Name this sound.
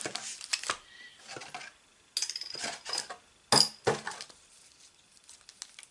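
foil wrapper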